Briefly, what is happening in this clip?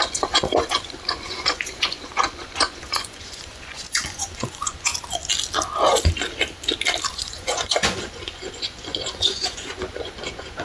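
A person chewing food close to the microphone: many small, irregular wet clicks and smacks, with a few louder bites.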